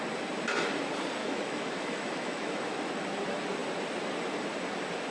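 Steady hiss of car-factory hall ambience, with a single sharp knock about half a second in.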